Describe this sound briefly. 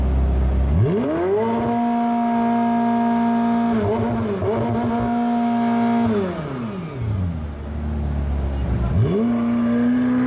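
McLaren supercar's twin-turbo V8 revving hard.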